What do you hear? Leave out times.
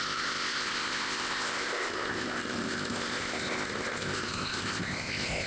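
Gas-powered ice auger running hard while drilling through pond ice about four inches thick.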